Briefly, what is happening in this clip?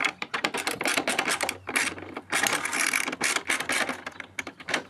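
Hand ratchet with a Torx T25 bit clicking as screws are backed out of motorcycle fairing panels. It comes in several runs of rapid clicks, with short pauses between them.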